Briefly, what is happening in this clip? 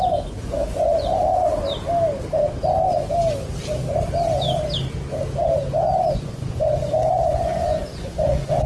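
Caged spotted doves cooing against each other in a cooing contest, their low repeated coos following one another almost without a break.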